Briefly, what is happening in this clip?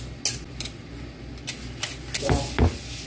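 Kitchen utensils clicking, tapping and scraping against a plastic mixing bowl while cake batter is stirred.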